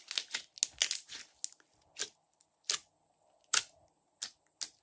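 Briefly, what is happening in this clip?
Hands squeezing, folding and stretching a lump of glossy slime: wet crackling and sharp pops as trapped air bursts. Stretches of rapid crackling alternate with single louder pops.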